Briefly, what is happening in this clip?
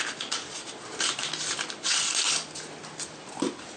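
Hands handling a camera lens with a rubber lens hood and plastic lens caps on a wooden table: scattered clicks and taps with rubbing, rustling scrapes.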